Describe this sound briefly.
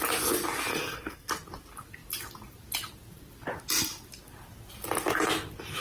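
A person biting kernels off a cob of boiled corn and chewing close to the microphone.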